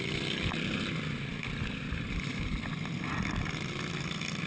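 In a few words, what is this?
lawn tractor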